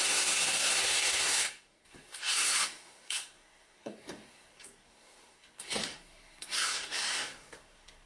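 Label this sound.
cordless drill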